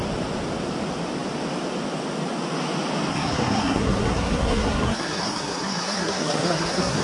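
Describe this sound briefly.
Ocean surf breaking and washing over rocks, with wind buffeting the microphone as a low rumble.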